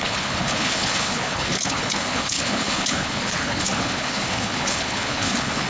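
Knife blade digging and scraping into loose soil, with short crunchy scrapes and soil and grass rustling as dirt is loosened and pushed aside, several sharp ones bunched in the first half and softer ones later, over a steady low background hum.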